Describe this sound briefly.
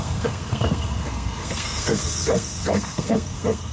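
Narrow-gauge steam train running, with a steady rumble underneath.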